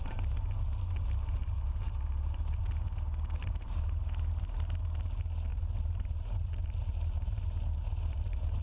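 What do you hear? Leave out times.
Motorcycle cruising at a steady road speed: the engine running under heavy, steady wind rumble on the handlebar-mounted camera's microphone.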